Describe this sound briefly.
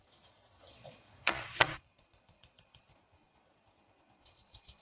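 Scattered light clicks and taps of kitchen utensils on metal and glass.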